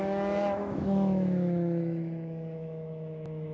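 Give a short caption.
A car passes at speed.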